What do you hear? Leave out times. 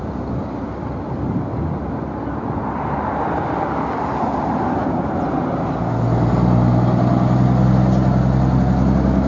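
Road traffic: a steady rush of cars going by, swelling and fading as vehicles pass.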